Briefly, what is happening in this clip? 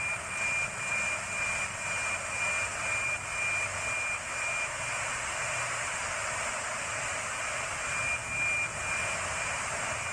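NOAA 19 weather satellite's APT image signal, FM-demodulated by an RTL-SDR receiver.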